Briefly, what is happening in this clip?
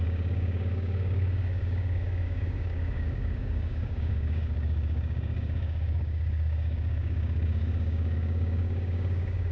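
Yamaha XT1200Z Super Ténéré's parallel-twin engine running under way.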